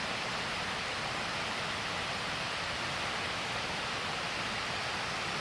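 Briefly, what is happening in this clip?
Flooded mountain stream in spate rushing over a rocky bed: a steady noise of turbulent white water.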